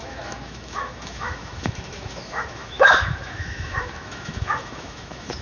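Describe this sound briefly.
Donkeys in a straw-bedded pen.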